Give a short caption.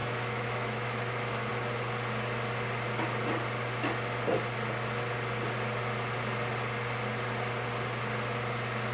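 Steady mechanical hum of a home-movie film projector running.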